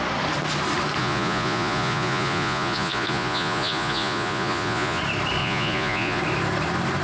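Steady background hum and hiss, with a couple of sharp clicks about two and a half seconds in and a few short, high chirps in the second half.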